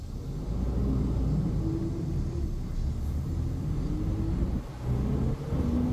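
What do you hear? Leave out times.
City bus engine accelerating, heard from inside the bus.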